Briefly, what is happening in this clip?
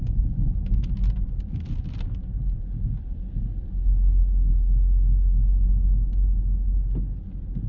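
Road traffic.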